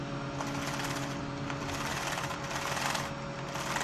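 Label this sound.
sewing machine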